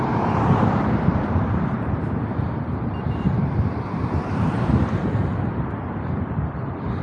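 Wind rushing over a small cap-mounted action camera's microphone while cycling along a road, with road traffic going by.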